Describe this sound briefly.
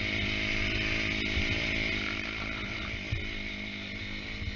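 Honda CRF250R dirt bike's single-cylinder four-stroke engine under way.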